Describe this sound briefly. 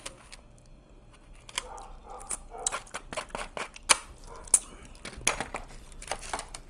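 A man eating close to a lapel microphone: chewing and mouth sounds with many scattered sharp clicks and ticks.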